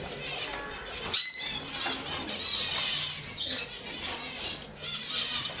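A flock of caged zebra finches calling together: a dense, continuous chatter of short, high chirps and calls, with one louder call about a second in.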